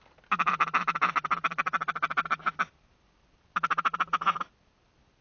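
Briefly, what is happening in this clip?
Duck call blown in a mallard feed chatter.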